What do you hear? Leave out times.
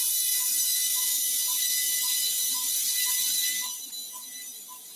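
High-speed surgical drill with a burr running steadily, cutting the ventral slot in the neck vertebra.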